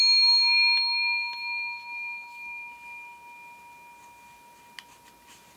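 Small brass hand bell ringing after a single strike, rung as the programme's closing bell. It gives a clear ringing tone whose higher overtones die away within a few seconds while the main tone lingers and slowly fades. A few faint clicks come near the end.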